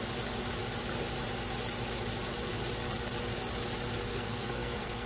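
Steak sizzling steadily in an oiled frying pan on a gas stove, over a low, steady hum.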